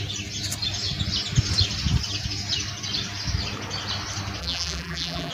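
Small birds chirping over and over in the background, many short quick calls, with a few soft low thumps of handling about one and a half, two and three and a half seconds in.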